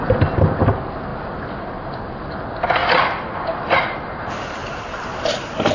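Light scattered clicks and knocks from a handgun being handled: a few about half a second in, a cluster around two and a half seconds in, and several more near the end.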